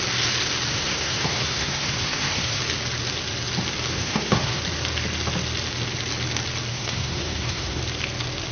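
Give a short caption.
Tomato paste, garlic and oregano frying in oil in a nonstick pan, a steady sizzle that slowly gets quieter. A plastic slotted spoon stirs through it, with scattered clicks and scrapes against the pan.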